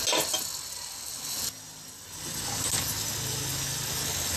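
Stainless steel lid set down on a nonstick frying pan with one sharp metallic clink, over faint sizzling of raw banana cubes dry-frying; a lighter clink follows near three seconds.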